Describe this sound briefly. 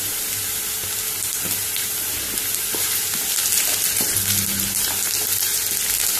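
Chopped onion, garlic and green chillies sizzling steadily in hot oil in a frying pan, with a wooden spatula stirring and scraping the pan.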